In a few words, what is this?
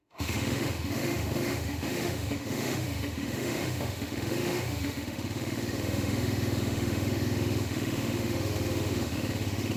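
motorcycle engine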